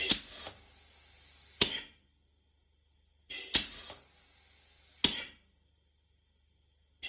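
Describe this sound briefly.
Serdi 3 seat and guide machine's pneumatic air system and head.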